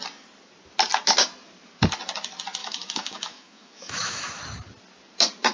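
Computer keyboard typing in short, uneven bursts of keystrokes, with a brief hiss a little after three and a half seconds in.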